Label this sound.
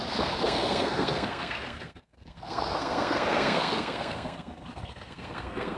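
sea waves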